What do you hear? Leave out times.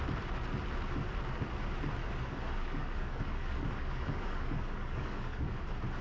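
Heavy rain drumming on a car's roof and windshield, heard from inside the moving car, over a steady low rumble of the car on the wet road.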